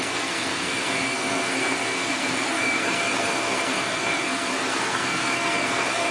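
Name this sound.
vacuum cleaner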